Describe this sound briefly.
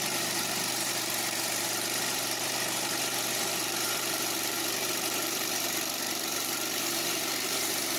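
Gasoline engine on a TMG Industrial TMG-PSM28 portable bandsaw sawmill running steadily.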